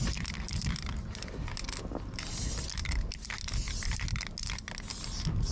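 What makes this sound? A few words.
spray can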